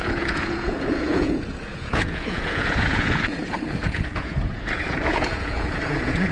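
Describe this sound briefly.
Mountain bike being ridden down a trail.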